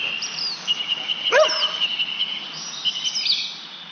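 A dog gives one short, sharp yip about one and a half seconds in. Under it run a steady high-pitched trill and repeated short bird chirps.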